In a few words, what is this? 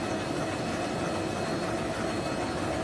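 tissue machine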